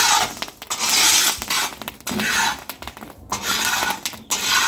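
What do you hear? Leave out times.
Wheat grains being roasted on a large metal griddle, stirred and scraped across the hot metal with a metal spatula and a small brush.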